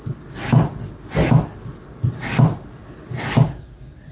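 Chef's knife slicing down through a raw peeled potato wedged between two wooden spatulas, each cut stopping on the spatulas: hasselback-potato slits. Four main chops about a second apart, with lighter taps between.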